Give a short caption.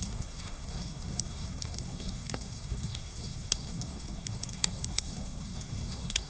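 Wood fire crackling: a steady low rumble of flames with frequent sharp, irregular pops.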